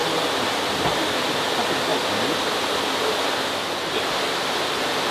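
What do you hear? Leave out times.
Steady rush of running water, as in the water-fed koi holding tanks.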